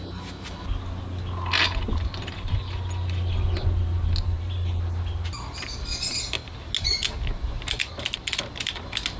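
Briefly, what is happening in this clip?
Hand tools and metal parts being handled in a workshop: scattered sharp clicks and clinks, irregular throughout.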